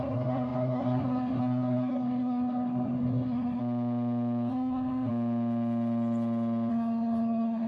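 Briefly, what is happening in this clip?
STH-10 six-horn siren sounding a steady low tone with many overtones, its pitch sinking slowly and evenly while the loudness holds.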